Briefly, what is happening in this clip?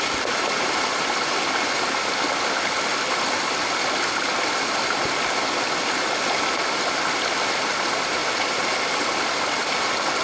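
Shallow rocky stream running over and between boulders: a faint, steady rush of water that does not change.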